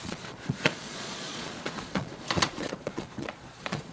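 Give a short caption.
A TruckFridge TF65 compressor fridge being pushed into a wooden camper-van cabinet and worked into place: irregular light knocks, clicks and scuffs of the fridge case against the cabinet.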